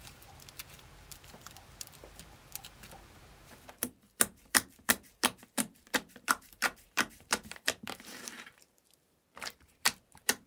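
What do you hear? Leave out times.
Slime and squishy toys worked by hand: scattered soft crackling and tearing sounds.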